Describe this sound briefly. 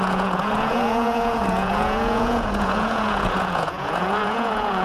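Racing kart engines at high revs, heard onboard: the kart's own engine dropping in pitch into each corner and climbing again on the straights.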